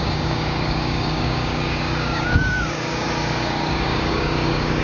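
A small motor running steadily, giving an even drone, with a brief high squeak and a light knock about halfway through.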